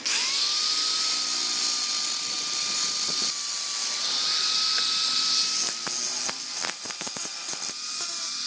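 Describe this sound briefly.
Angle grinder with a sanding disc grinding a knife's wooden handle scales: the motor's steady high whine over a loud rasp of grit on wood, in two long passes with a break between.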